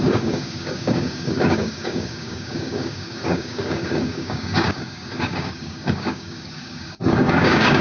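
Hurricane storm noise, gusting wind and rushing water, played through a TV speaker. About six and a half seconds in it cuts abruptly to a louder, steadier rush.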